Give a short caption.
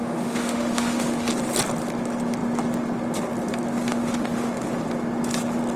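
Footsteps crunching irregularly on loose rock and gravel, over a steady hum.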